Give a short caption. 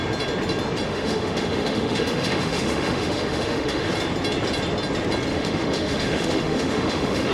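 A Providence & Worcester passenger train rolling past: the coaches' wheels on the rails make a steady rumble.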